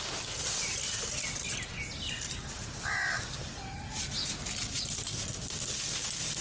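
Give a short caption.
Dry sand-cement lumps crunching and crumbling in bare hands, with grit and dust pattering down through a round wire grill onto dusty ground. A bird calls several times in short calls, some of them in pairs.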